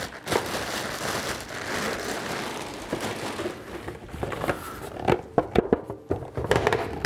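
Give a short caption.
Styrofoam packing blocks rubbing, knocking and squeaking as they are pulled apart.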